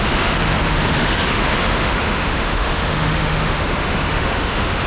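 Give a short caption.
Ocean surf washing steadily against jetty rocks, with wind buffeting the microphone.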